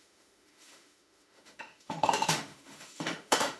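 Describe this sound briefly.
Hard objects clattering and scraping in a stainless steel sink, among them a wet rusty iron padlock: a run of separate knocks and clanks.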